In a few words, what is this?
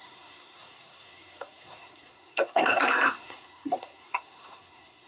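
water sloshing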